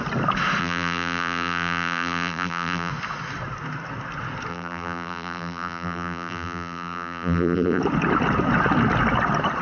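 Scuba diver breathing through a regulator underwater: a hissing inhale with a faint whistle starting about half a second in and lasting about three seconds, then a bubbling exhale near the end.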